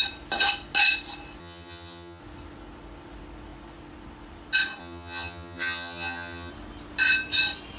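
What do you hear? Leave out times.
A metal fork scrapes and taps against a nonstick frying pan and plate as caramelized onions are pushed out onto rice. It comes as scattered groups of short clinks with a brief metallic ring.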